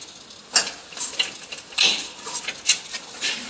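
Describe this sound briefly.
Irregular clicks and knocks of a hand wrench and tools working a hydraulic drain plug on the underside of a Kubota B2301 compact tractor.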